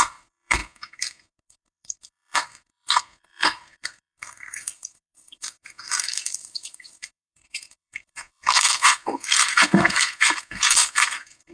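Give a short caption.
Hands squishing and stretching sticky slime packed with foam beads: separate wet pops and clicks.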